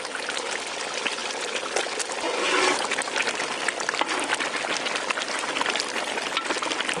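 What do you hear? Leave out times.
Thick mutton curry boiling in a large metal pot while a long metal ladle stirs it. The ladle scrapes and clinks against the pot in several short strokes.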